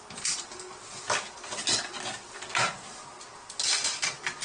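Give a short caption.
Irregular sharp clicks, taps and snaps of plastic laptop parts being handled and pressed together while a Lenovo G50-70 laptop is reassembled, some louder than others.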